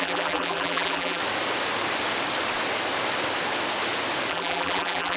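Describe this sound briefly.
A rocky bush river rushing over small cascades between boulders.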